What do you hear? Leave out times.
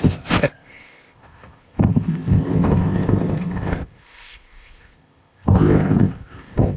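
Handsaw cutting through a 2x4 stud in runs of quick back-and-forth strokes.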